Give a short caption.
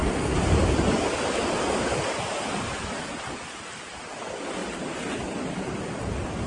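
Ocean surf washing up a sandy beach, foam rushing in and drawing back in swells, with wind buffeting the microphone.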